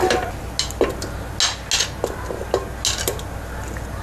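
A metal utensil clinking and scraping against a ceramic plate as chunks of chopped onion and tomato are pushed off it into an aluminium pressure cooker: a series of irregular light clinks and knocks, the loudest about one and a half to two seconds in.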